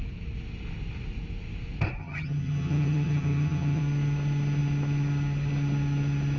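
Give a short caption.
Wind rushing past a model airplane gliding with its motor off.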